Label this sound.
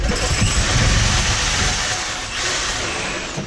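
power drill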